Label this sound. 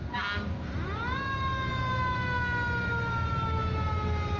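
siren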